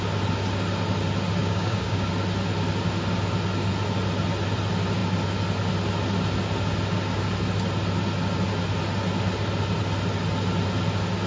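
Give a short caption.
Steady machine hum: a constant low drone with an even hiss over it, unchanging throughout.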